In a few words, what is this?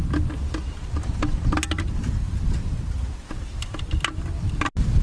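pouring liquid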